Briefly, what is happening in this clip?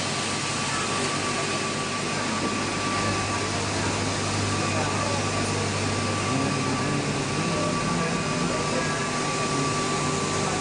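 Steady machine drone of a wet-market fish stall, with aerated live-fish tanks bubbling and a constant thin whine over a low hum. Faint voices sit underneath.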